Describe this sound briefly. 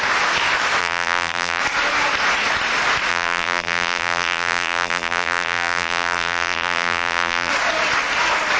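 Audience applauding steadily after a sung performance, with a few brief calls rising above the clapping.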